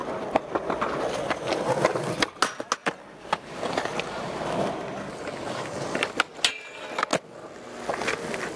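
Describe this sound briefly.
Skateboard wheels rolling over concrete with a steady rumble, broken by several sharp clacks of the boards hitting the ground.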